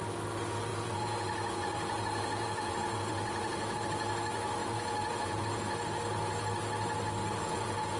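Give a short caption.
Holbrook C8 metal lathe running with a steady hum while its tool turns down a bar of hard steel.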